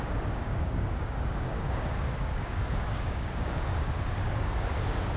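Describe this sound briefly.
Ocean surf breaking and washing over a rocky shore, with wind rumbling and buffeting against the microphone.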